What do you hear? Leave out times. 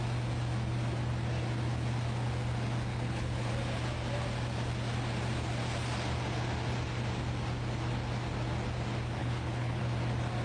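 Steady low engine drone with churning, splashing water as a CTM landing craft manoeuvres into a ship's flooded well deck in rough water.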